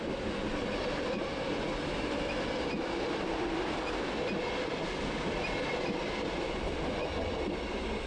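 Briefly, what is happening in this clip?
A train passing close by.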